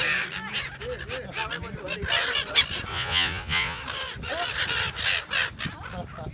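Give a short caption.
A flock of gulls calling over the water: many short, harsh cries overlapping without a break, with people's voices in the background.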